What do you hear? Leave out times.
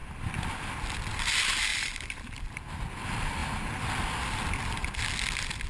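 Skis turning through deep powder snow: the snow hisses in surges with each turn.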